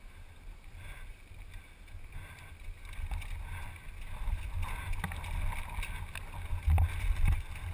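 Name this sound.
mountain bike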